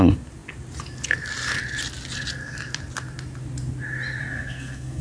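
A man's last word ends, then faint outdoor ambience: a high buzzing call comes and goes four times, each for under a second, over a low steady hum, with a few soft clicks.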